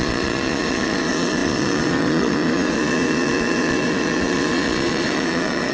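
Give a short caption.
Ryobi 1800 W electric pressure washer running, a steady, even hum with no change in pitch.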